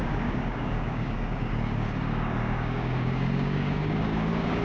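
Benelli Leoncino 500's parallel-twin engine running as the motorcycle rides in traffic, over a steady rush of wind and road noise. From about two seconds in, the engine note comes up and rises slowly as it pulls.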